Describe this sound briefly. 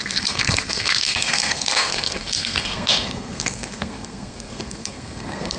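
Raw shrimp being peeled by hand close to the microphone: shells cracking and crinkling as they are pulled apart, with tearing and wet biting sounds. Busy.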